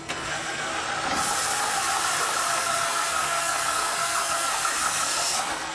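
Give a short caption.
CNC beam drill line drilling through structural steel with an 18 mm (13/16") Ocean Penetrator drill bit under a hissing air-and-coolant mist spray, with a steady machine tone underneath.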